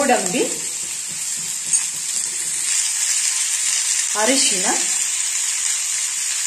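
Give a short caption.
Onions, tomatoes, green chillies, ginger and garlic sizzling in hot oil in a stainless steel pot.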